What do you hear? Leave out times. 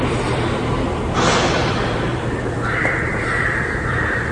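Body and clothing brushing on a foam exercise mat as a person rolls back onto the shoulders and rocks up to sitting, heard as two swishing bursts that fade out, over a steady low hum.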